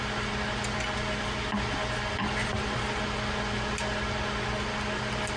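Four light metal clicks, spread over about two seconds, from a screwdriver working the line guide carrier onto the worm gear shaft of a Penn Peer 209 levelwind reel as its pawl is eased into the groove. A faint steady hum runs underneath.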